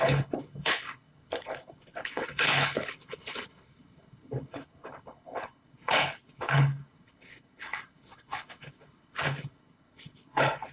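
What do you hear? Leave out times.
Irregular clicks, knocks and scrapes as an Upper Deck The Cup hockey card tin is opened: the metal lid comes off and the tin and its black inner box are set down and handled on a glass counter.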